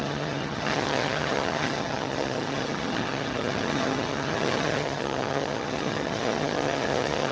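Train running at speed along the track, heard from inside the carriage: a steady rumble of wheels on rail with a faint low hum and a few faint knocks.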